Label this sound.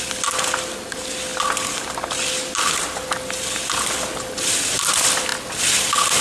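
slalom gates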